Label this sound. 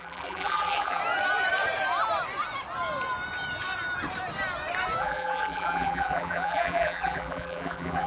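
bat and crowd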